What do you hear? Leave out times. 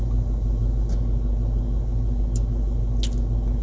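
A Volkswagen Tiguan's engine idling steadily, heard from inside the cabin as an even low hum, with a few faint clicks.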